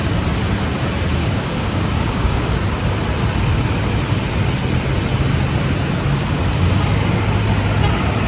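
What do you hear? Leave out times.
City street traffic noise: a heavy vehicle's engine runs with a low hum over a steady hiss.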